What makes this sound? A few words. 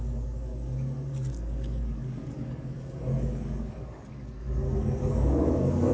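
vehicle engine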